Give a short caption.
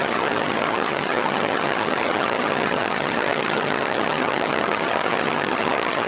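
Rushing stream water: a steady, unbroken rush of flowing water.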